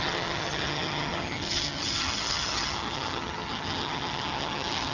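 Tanker semi-truck's diesel engine running with a low rumble as the rig pulls through a turn, under a steady loud rushing noise. It cuts off abruptly at the end.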